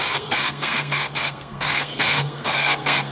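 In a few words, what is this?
spray can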